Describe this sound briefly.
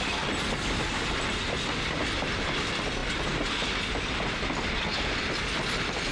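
Loaded ore train rolling past, with wheel clatter on the rails.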